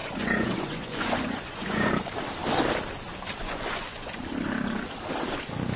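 American bison giving about five low, bellowing calls as it wades through shallow water, with water splashing between them.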